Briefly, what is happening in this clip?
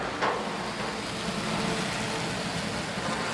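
N gauge model trains running on the track.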